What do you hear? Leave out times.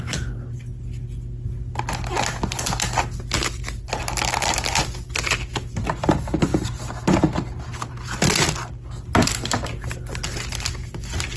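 Trading card pack wrappers crinkling and tearing as packs are opened and the cards handled.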